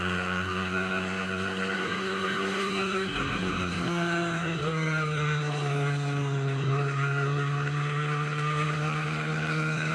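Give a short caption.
Mini moto racing bike engine running hard on track.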